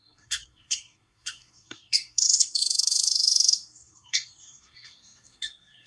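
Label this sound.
nuthatch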